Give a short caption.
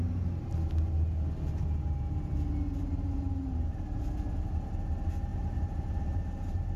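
Coach bus engine and running noise heard from inside the passenger cabin: a steady low rumble, with engine tones that rise and fall several times as the bus speeds up and slows.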